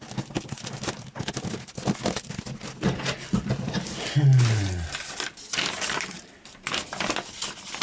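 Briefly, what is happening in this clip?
Packing tape and a cardboard box being torn open by hand: a string of short rips, crackles and rustles.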